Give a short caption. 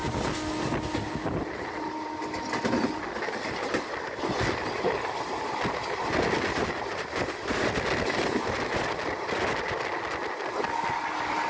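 Moving train running along the track, heard from an open doorway: wheels clattering over rail joints and points amid steady rushing air.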